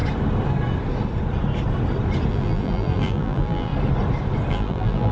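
Steady road and engine noise inside a moving car: a loud, even low rumble, with a few faint clicks.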